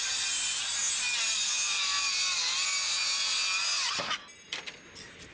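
Makita circular saw cutting through plywood, its pitch dipping slightly under load before it stops about four seconds in. A few sharp knocks follow as the offcut falls away and the saw is lifted off.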